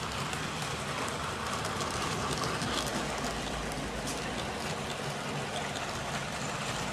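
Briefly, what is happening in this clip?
00 gauge model steam locomotive and its train of coaches running along the track: a steady rattle of small wheels on the rails, with light irregular clicks.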